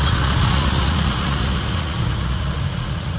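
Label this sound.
vehicle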